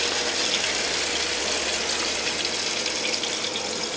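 Water pouring in a vortex from one large water-cooler bottle into another through their taped-together necks: a steady rush of falling water.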